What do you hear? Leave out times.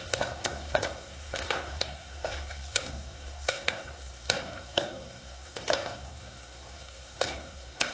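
Popcorn kernels sizzling in hot oil in an aluminium pot.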